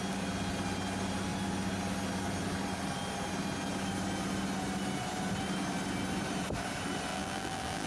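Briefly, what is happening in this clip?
Mitsubishi Canter's 4M50 turbo-diesel engine running steadily to power the Aichi SH09A aerial lift's hydraulics as the boom moves: a low steady hum with a whine that wavers up and down in pitch.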